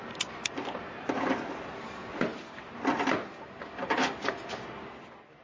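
Clicks, knocks and rattles of a tool and the plastic door latch assembly being worked loose and pulled out inside a car door's steel shell: a quick run of sharp clicks at first, a few louder knocks in the middle, and a brief rattle after.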